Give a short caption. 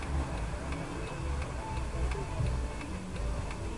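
A car's turn-signal indicator ticking steadily while the car waits at a red light, over the low hum of the idling engine.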